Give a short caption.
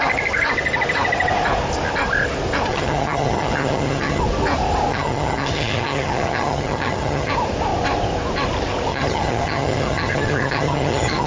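Animal calls at a waterhole.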